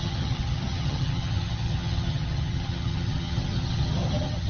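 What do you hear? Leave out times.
A car's engine and tyre rumble, heard from inside the vehicle as it drives a mountain road.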